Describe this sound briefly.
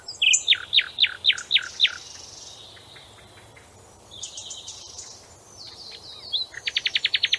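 Songbirds singing: scattered chirps, a run of about a dozen evenly repeated high notes, and later two quick trills.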